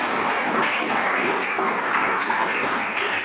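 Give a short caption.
Audience applause.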